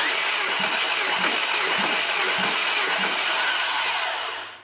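Starter motor cranking a bare 1.8-litre 16-valve SQR481FC engine for about four and a half seconds during a compression test of cylinder one. It starts abruptly and fades out near the end.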